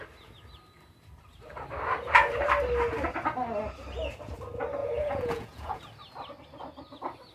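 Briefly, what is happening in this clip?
Birds calling in a backyard aviary of doves and hens.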